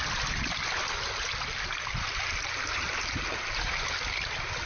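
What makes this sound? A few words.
sea waves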